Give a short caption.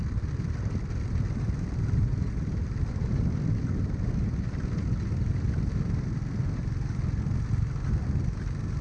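Motorcycle engine running steadily while riding, with heavy wind rumble on the microphone.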